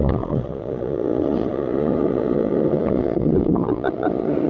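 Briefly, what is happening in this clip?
Creek water rushing and gurgling around a plastic sit-on-top kayak as it runs a shallow rocky riffle.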